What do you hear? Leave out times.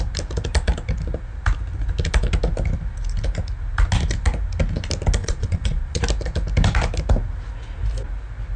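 Typing on a computer keyboard: a quick, irregular run of key clicks, with a few louder strokes, over a steady low hum.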